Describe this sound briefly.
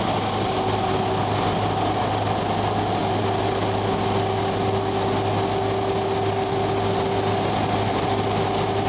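Fendt tractor running steadily under load, driving a front-mounted PTO snow blower that throws oilseed rape through its chute: a constant engine drone with a steady whine over a dense hiss.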